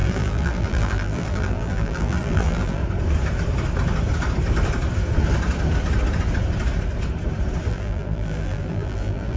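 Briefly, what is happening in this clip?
Cabin noise of a London double-decker bus heard from the upper deck.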